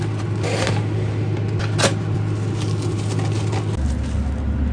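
Plastic cling wrap crinkling and rustling as a stuffed baguette is wrapped and handled, with two louder crackles about one and two seconds in.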